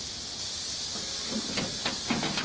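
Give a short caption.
Steady high-pitched hiss.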